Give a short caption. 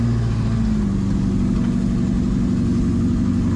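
Engine of an FJ40-based off-road trial buggy heard from inside its open cab, running steadily under load.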